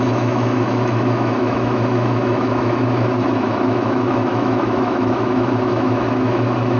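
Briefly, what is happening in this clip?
Faceting machine's lap motor running with a steady hum while an aquamarine is ground against the diamond lap to cut the pavilion facets.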